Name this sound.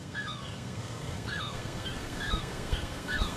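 bird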